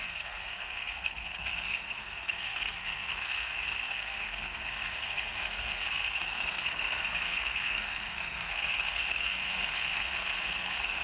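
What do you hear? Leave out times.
Onboard sound of a motorcycle riding at road speed: steady wind rush over the microphone with the engine running underneath, gradually getting louder.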